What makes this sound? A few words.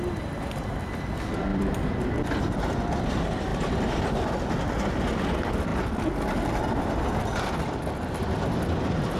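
tram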